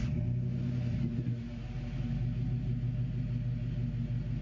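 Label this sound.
car exhaust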